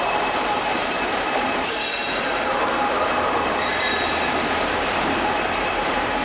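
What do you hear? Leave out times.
VIA Rail passenger train rolling out of the station, its steel wheels squealing on the rails in a steady high-pitched tone over the train's rolling noise, which fades slightly as the rear F40PH-2 locomotive draws away.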